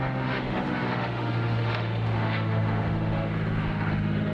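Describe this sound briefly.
Supermarine Spitfire's V12 piston engine running as the aircraft flies its display pass.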